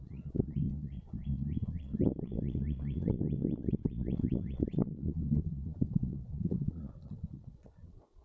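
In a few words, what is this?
bird, breathing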